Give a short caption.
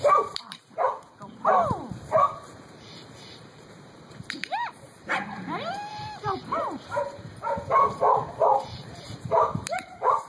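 Border Collie barking and whining in short, excited calls that rise and fall in pitch, coming in clusters throughout.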